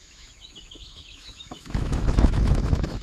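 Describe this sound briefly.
Small birds chirping and twittering repeatedly.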